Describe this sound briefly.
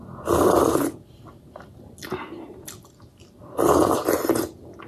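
Close-up eating sounds: a person chewing rice and curry eaten by hand, in short separate bursts.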